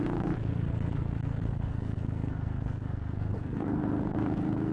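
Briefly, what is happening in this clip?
Motorcycle engine running while riding along a road, heard from the rider's seat.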